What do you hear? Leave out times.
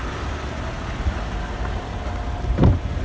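Toyota Highlander's driver door being opened.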